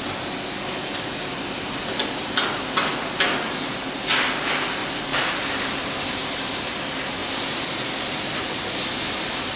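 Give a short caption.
Compressed-air paint spray gun hissing steadily as it sprays paint onto ceiling-fan motor housings, with a few short louder spurts.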